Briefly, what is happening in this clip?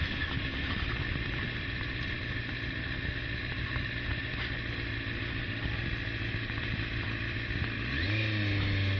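Onboard sound of a 2001 Kawasaki ZX-6R's inline-four engine running at low revs in slow traffic, under a steady haze of wind and road noise.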